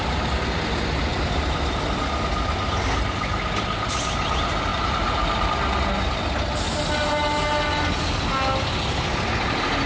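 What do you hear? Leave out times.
Classic diesel lorry engines running steadily as trucks pull away, with several short, sharp air-brake hisses.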